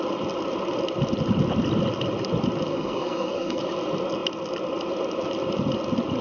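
Underwater ambience on a coral reef: a steady mechanical drone with faint scattered clicks, and surges of bubbling from a scuba diver's exhalation about a second in and again near the end.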